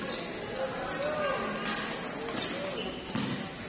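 Shuttlecock struck back and forth by badminton rackets in a doubles rally: two sharp hits about a second and a half apart, over crowd chatter.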